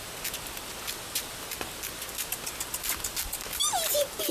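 English bulldog puppy's claws clicking on a concrete path as it walks up on its leash, the clicks growing quicker and louder as it comes close. Near the end come a couple of short falling whines.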